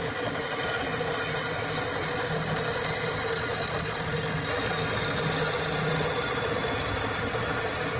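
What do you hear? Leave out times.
Electric drill spinning a hickory dowel through a cutting die, its motor whining steadily over the scraping of the die shaving the rod down to 3/8 inch.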